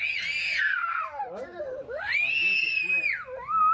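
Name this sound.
child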